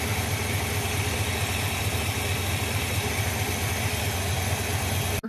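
A Ford 460 big-block V8 (7.5 litres) in a 1980 Bronco idling steadily, with a deep, even low rumble. The sound stops abruptly near the end.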